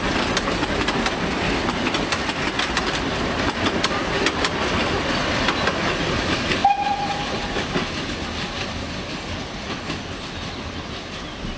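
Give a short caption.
Narrow-gauge steam train approaching and running past close by, its noise growing louder.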